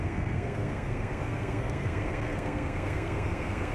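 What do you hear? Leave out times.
Steady rumble and rushing noise of the passenger ship KM Sinabung under way, heard on its open upper deck, with a faint steady hum running through it.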